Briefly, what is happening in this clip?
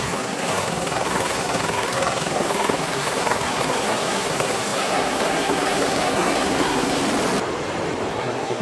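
Sikorsky CH-53E Super Stallion heavy-lift helicopter running.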